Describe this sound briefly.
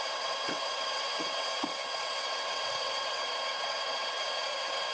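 Milwaukee cordless portable band saw running steadily, its blade cutting through a zinc-plated threaded steel rod. The sound is an even whine with several steady high tones over a dense hiss.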